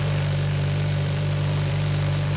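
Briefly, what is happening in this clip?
The 520-SC Snow Chucker's engine running at a steady speed as it drives, heard from inside the cab: a loud, even drone with a strong low hum that barely changes.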